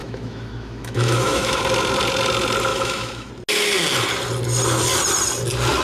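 Countertop blender pureeing a thick jerk marinade of scotch bonnets, spices, soy sauce and brown sugar. It starts about half a second in, cuts off sharply just before three and a half seconds in, runs again at once, then dies away near the end.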